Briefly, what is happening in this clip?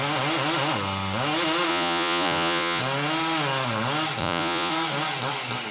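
Chainsaw cutting into a standing tree trunk, its engine revving up and down as the chain bites.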